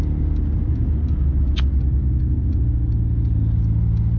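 Steady low exhaust drone of a Honda cruising at highway speed, heard inside the cabin, with road noise underneath. The car runs without a catalytic converter, on a sport exhaust with a large mid-pipe resonator. A brief sharp click sounds about halfway through.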